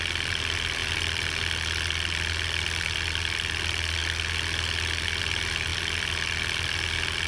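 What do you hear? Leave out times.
Light aircraft's engine and propeller running steadily at high power through takeoff and climb, with wind rushing past the outside-mounted microphone.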